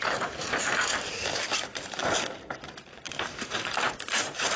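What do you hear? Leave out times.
Thin white backlight reflector sheet of an LG 32LN5403 TV being bent and peeled off the tray over the LED lenses, crackling and rustling with many irregular clicks.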